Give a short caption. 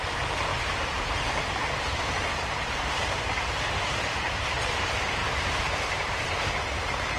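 Container freight wagons (JR Freight Koki flat cars) rolling past close by, wheels clattering over the rail joints.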